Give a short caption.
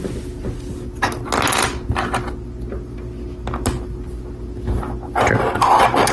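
Plastic LEGO pieces being handled and snapped together.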